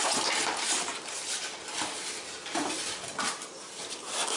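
Polystyrene foam packing blocks being lifted and shifted inside a cardboard box, rubbing and knocking against each other and the box in a run of scraping handling noises. The biggest is in the first second, with smaller ones later.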